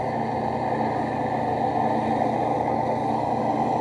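Benchtop drill press running with a sanding drum in its chuck, the edge of a leather holster held against the spinning drum: a steady motor hum with the hiss of the abrasive on the leather over it.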